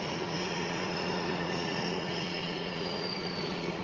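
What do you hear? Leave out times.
Detroit Diesel 12.7 L straight-six diesel in a Freightliner FLD tractor idling steadily, with high whistling tones that slowly glide up and down over the engine note.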